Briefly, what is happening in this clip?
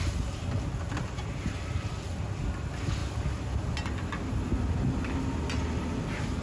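Steady low rumble of a gas wok burner under a wok of boiling broth.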